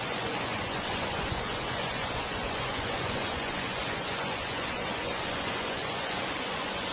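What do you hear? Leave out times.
Steady rushing of water flowing through a concrete culvert, an even hiss with no breaks.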